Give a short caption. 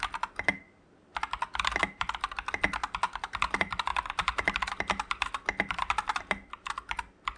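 Fast typing on an SK87 tenkeyless mechanical keyboard fitted with stock, unlubed Akko CS Ocean Blue switches and doubleshot ABS keycaps in an ABS plastic case. The key clacks run on steadily.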